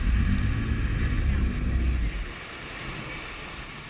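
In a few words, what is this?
wind and water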